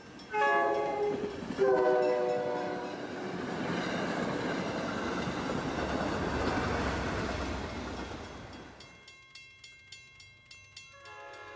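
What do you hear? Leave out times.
MBTA commuter train locomotive horn sounding at grade crossings.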